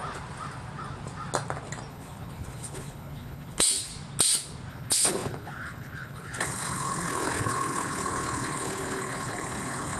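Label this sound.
air compressor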